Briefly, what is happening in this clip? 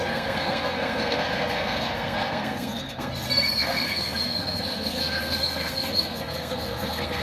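Shantui crawler bulldozer working, its steel tracks squealing over the steady run of the engine, with two brief dips in level.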